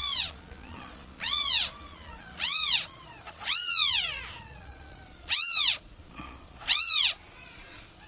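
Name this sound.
kitten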